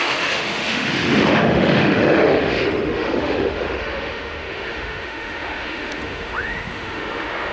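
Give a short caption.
F-16 fighter's single Pratt & Whitney F100 turbofan on landing approach with the gear down: a high jet whine that climbs a little in pitch as it comes in.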